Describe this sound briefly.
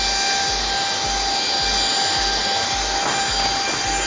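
Proscenic P9 cordless stick vacuum running: a steady high motor whine over the hiss of suction.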